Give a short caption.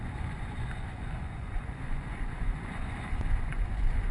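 Wind rushing over a helmet-mounted camera as a downhill mountain bike rolls over a dirt and gravel track, with tyre noise underneath.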